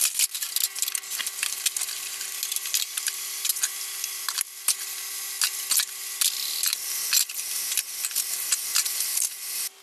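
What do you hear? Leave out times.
Rustling and clicking as pillows and bedding are handled and shaken out.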